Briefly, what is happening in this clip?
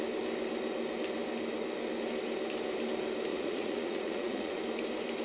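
HO-gauge model train running on the layout: a steady hum with several held tones and a light hiss above them.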